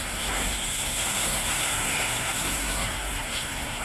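Steady outdoor background noise: an even hiss with a low hum underneath, with no distinct event standing out.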